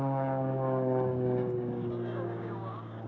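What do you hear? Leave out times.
Extra 300L aerobatic plane's six-cylinder piston engine and propeller droning overhead.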